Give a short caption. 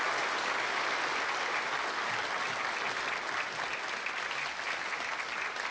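A large crowd applauding.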